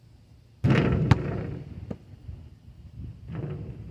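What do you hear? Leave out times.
A basketball bouncing on an asphalt court.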